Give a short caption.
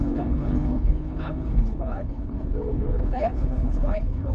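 BMW rally car's engine heard from inside the cabin at full stage pace, its pitch repeatedly climbing under acceleration and falling back at gear changes and lifts, over a steady low rumble.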